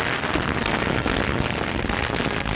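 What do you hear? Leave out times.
Naval guns of warships firing in a continuous shore bombardment: a dense, unbroken rumble of gunshots and explosions with many sharp reports, on an old film soundtrack.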